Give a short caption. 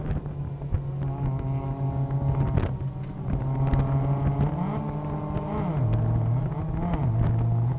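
In-cabin sound of a Mazda MX-5 Cup race car's four-cylinder engine at racing revs on a wet track.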